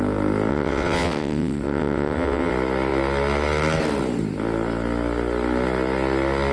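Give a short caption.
The single-cylinder four-stroke engine of a low-mileage (2,589-mile) 2012 Honda CBR250R, running on the bike.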